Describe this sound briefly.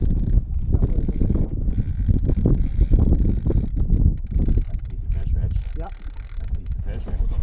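Fishing reel being cranked with mechanical ticking as a hooked muskie is reeled in, over heavy wind rumble on the microphone.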